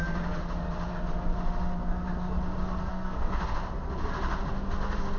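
Irizar i2e battery-electric city bus standing still with its systems running: a steady electric hum over a constant low rumble. A brief high two-note beep sounds right at the start.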